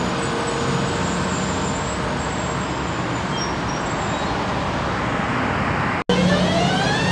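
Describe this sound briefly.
Electric passenger train running out of the station, a steady rumble and hum that eases off as the train clears the platform.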